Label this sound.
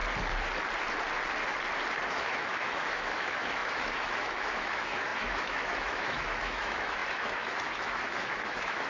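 applause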